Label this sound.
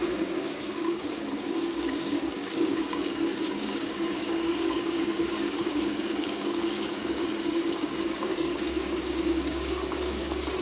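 water tap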